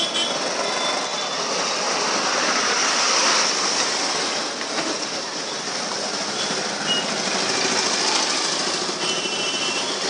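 Dense, steady road-traffic and engine noise, heard from a slow-moving vehicle in congested traffic, with brief high-pitched horn beeps once near the start and a couple of times near the end.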